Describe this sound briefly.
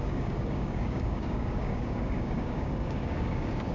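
Truck engine and road noise heard from inside the cab while driving, a steady low rumble.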